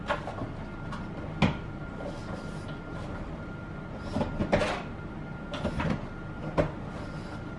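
Boston terrier pawing and nosing at a cardboard box and a nylon backpack inside it, trying to reach a wedged ball: irregular scrapes, rustles and knocks. A short high squeak comes near the start.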